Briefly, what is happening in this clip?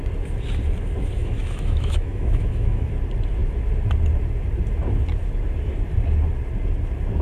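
Passenger train running at speed, heard from inside the carriage as a steady low rumble of wheels on rails.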